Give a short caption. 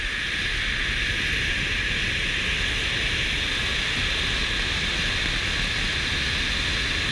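Wind rushing over a camera on a wingsuit pilot in flight.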